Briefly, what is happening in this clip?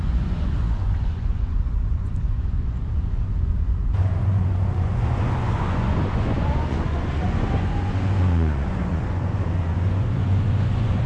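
Morris Minor's engine and road noise heard inside the car while driving, a steady low engine note whose pitch shifts several times as the car speeds up and slows.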